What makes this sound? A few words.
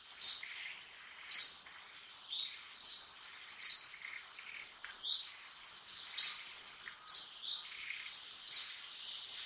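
bird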